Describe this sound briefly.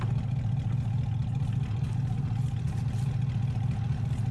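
21-year-old Chevy Silverado pickup idling with a steady, deep exhaust rumble.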